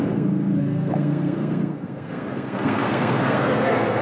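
A motor vehicle engine running with a steady low hum that fades about two seconds in, followed by a rougher, noisier sound near the end.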